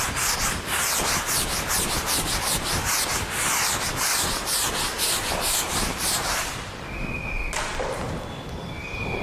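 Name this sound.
writing on board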